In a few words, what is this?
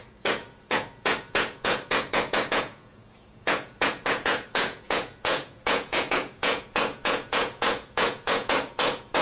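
hammer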